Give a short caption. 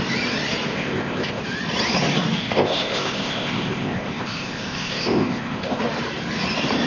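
Electric R/C monster trucks racing, their motor and gear whine rising and falling as they accelerate over launch ramps.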